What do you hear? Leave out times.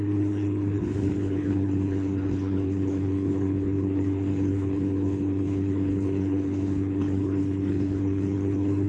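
Kawasaki ZX-9R's inline-four engine running at steady cruising revs, its pitch drifting gently up and down, heard from on the bike with road and wind rush underneath.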